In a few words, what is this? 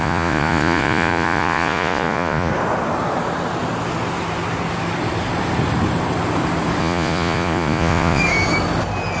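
freight train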